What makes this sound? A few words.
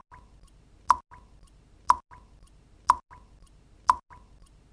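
water drop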